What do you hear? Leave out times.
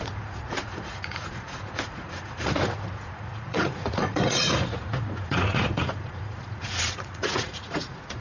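Molding sand being struck off the top of a wooden molding flask with a steel bar. A continuous gritty scraping comes first.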